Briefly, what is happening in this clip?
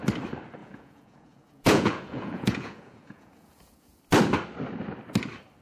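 A 500-gram, 18-shot cake firework firing.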